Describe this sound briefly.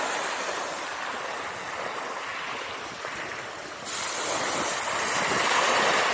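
Small sea waves washing onto a shoreline.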